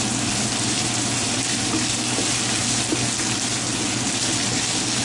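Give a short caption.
Sliced onions, green chillies, garlic and ginger sizzling in a frying pan as they sauté, stirred now and then with a wooden spatula: a steady frying hiss.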